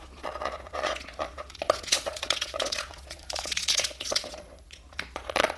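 Cooked Dungeness crab being pulled apart by hand: the shell cracks and crunches and the meat and leg joints tear, in an irregular run of snaps and crackles.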